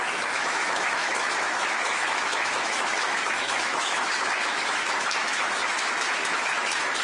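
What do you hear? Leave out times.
Audience applause, steady and sustained, starting suddenly right after a speech ends.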